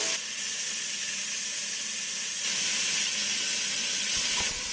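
Beef roulades searing in hot fat in a stainless steel pot: a steady sizzle that drops and rises in level a couple of times, with a few soft low knocks near the end.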